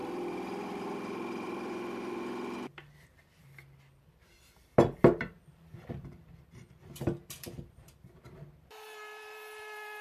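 A bench drill press runs steadily, boring into a length of softwood 3x2, and stops about three seconds in. A few sharp knocks follow near the middle, then a cordless Makita trim router with a roundover bit starts up about eight and a half seconds in and runs with a steady whine.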